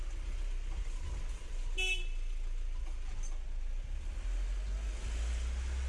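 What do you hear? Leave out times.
Low, steady rumble inside the cab of a Mahindra pickup as it drives slowly with its engine warmed up.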